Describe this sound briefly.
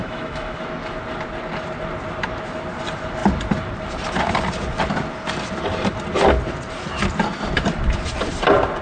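Scattered knocks, clunks and rattles as the plastic fuel tank of a 1992 Arctic Cat Kitty Cat snowmobile is worked loose and handled, over a faint steady hum.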